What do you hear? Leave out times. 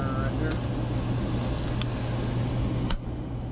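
Air-handler blower running steadily with a low electrical hum. It is kept running by a burnt heat-strip relay on the control board that has melted shut and feeds power back to the blower.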